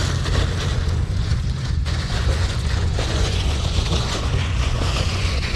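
Plastic bag rustling as a hand scoops crumbly ground bait out of it, over a steady low rumble.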